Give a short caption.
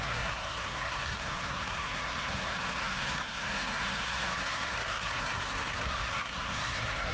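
DVSŠ-16 tractor's two-cylinder air-cooled diesel running steadily under way.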